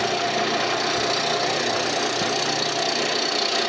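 Wood lathe running steadily while a hand-held turning tool cuts along a spinning maple blank.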